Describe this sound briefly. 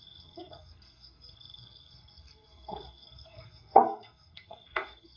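Crickets chirping steadily in a fast, even pulse.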